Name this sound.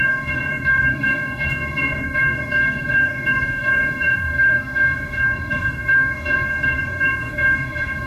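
train horn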